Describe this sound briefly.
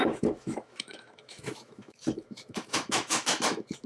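Steel parts of a small two-jaw lathe chuck being handled and refitted: irregular metallic clicks, clinks and short scrapes as the jaws slide in and the jaw screws are turned with a T-handle wrench, some coming in quick clusters.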